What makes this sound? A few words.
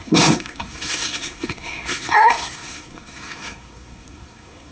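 child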